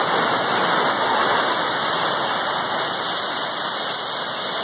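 El Limón waterfall's water rushing steadily down the rock face, an even hiss that doesn't change.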